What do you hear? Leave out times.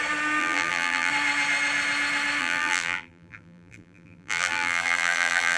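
JP Hobby electric retract actuator's small geared motor whining as it swings a 3D-printed A330 main landing gear bogie up and down.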